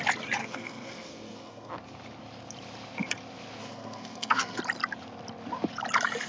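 Water slapping and splashing around a small inflatable boat, over a steady low hum, with a few short splashes and knocks.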